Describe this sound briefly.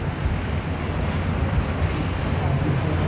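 A motorboat engine running steadily, with wind buffeting the microphone and choppy water splashing.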